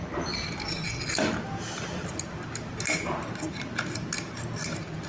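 A few sharp, faint clicks and taps over near silence, the two clearest about one and a half seconds in and about three seconds in: a plastic LED driver box and its cable connector being handled on a wooden table.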